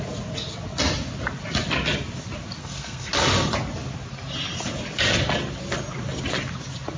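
Inflated balloons being tapped upward with badminton racquets: four scattered knocks, the loudest about three and a half seconds in, each trailing off in the echo of a large hall, over a steady low hum.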